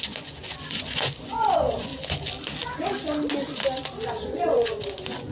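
Packaging crinkling and tearing as a small parcel is pulled open by hand, in a run of short rustles and rips.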